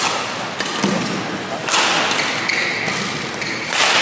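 Badminton rally: rackets striking the shuttlecock with sharp cracks about once a second, several in a row, over the murmur of an arena crowd.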